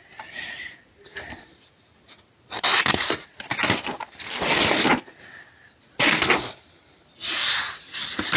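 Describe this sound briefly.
Paper rustling and scraping in a string of short, uneven bursts: the pages of a spiral-bound sketchbook being handled and turned.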